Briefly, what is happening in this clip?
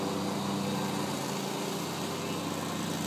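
A small engine running steadily.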